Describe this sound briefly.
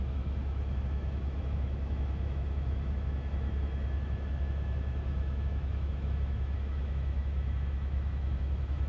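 Helicopter in steady forward flight heard from inside the cabin: a loud, constant low rotor drone with a few steady high whining tones over a rushing noise.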